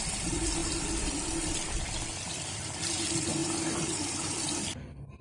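Tap water running steadily into a sink during face washing, cutting off suddenly near the end.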